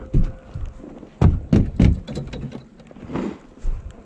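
Footsteps and a few dull thuds, about four in the first two seconds, as someone steps over and knocks against scrap sheet metal and pipes in dry grass, then a brief rustle about three and a half seconds in.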